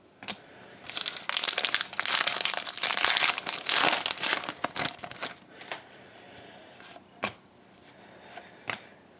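Foil trading-card pack wrapper crinkling as it is handled for about four seconds, followed by a few light clicks of trading cards being shuffled.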